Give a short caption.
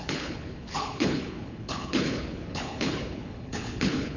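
Squash ball being volleyed against a concrete wall.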